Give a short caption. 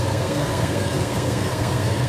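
Steady hum of a kitchen range-hood fan running over tofu frying in a pan, with light scrapes of a spatula in the pan.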